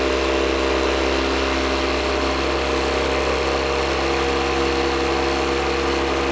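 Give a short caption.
A short clatter of knocks.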